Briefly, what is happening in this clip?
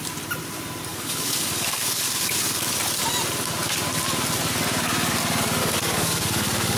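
Outdoor ambience.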